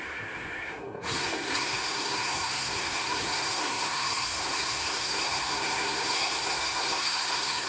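Huina 1592 RC toy excavator's electric motors whining steadily as the boom and arm move, getting louder about a second in.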